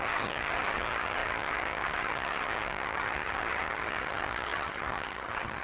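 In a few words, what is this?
applause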